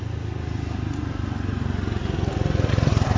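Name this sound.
vehicle engine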